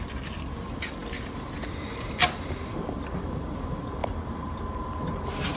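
A match and matchbox being handled: a few sharp clicks and knocks, the loudest about two seconds in, then a short scratchy hiss near the end as the match is struck, over a steady low room rumble.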